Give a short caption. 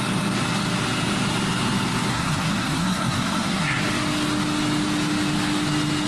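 Honeycomb desiccant dehumidifying dryer running on test: a steady machine whir and hum.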